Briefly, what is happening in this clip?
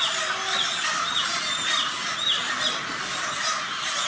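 A large flock of broiler chickens about 40 days old, a dense steady chatter of many birds' peeping and clucking.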